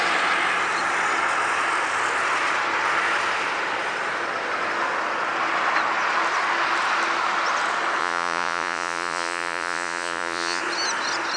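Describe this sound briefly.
Twin-engine jet airliner climbing away after takeoff.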